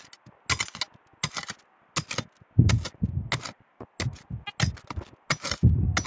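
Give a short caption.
Hand digging tool stabbing and scraping into stony riverbank soil.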